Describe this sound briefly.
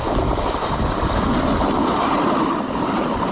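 Cooper Super Sprint dog sled's runners sliding over snow, a steady hiss and scrape, with wind noise on the microphone.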